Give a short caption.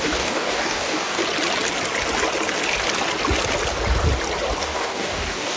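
Mountain creek running over rocks beneath a log footbridge.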